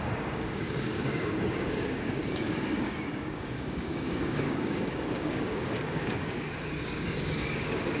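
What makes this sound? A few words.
train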